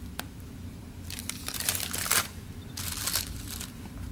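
Plastic piping bag of icing crinkling as it is squeezed and handled. There are short bursts of rustling, the main ones about a second in and again about three seconds in.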